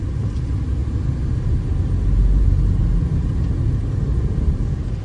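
Steady low rumble of a car's engine and road noise heard inside the cab while driving in slow traffic, swelling slightly about halfway through.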